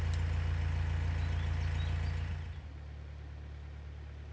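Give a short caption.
Narrowboat engine running steadily as the boat cruises, a deep low drone.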